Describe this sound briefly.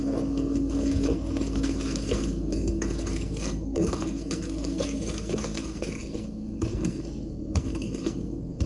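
Danish dough whisk stirring thick batter in a mixing bowl, its wire loop scraping through the batter and knocking against the bowl at irregular intervals.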